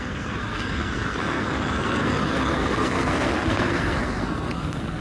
Soundscapes > Urban
Audio of car passing by. Location is Tampere, Hervanta. Recorded in winter 2025. No snow, wet roads, not windy. Recorded with iPhone 13 mini, using in-built voice memo app.